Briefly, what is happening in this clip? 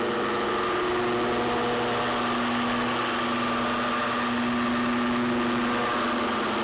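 Handheld electric machine polisher running steadily at a low speed on a car's painted panel: an even motor hum whose pitch dips briefly a couple of times.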